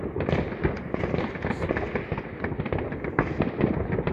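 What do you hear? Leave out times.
Many fireworks going off at once: a dense, unbroken run of overlapping bangs and crackling reports.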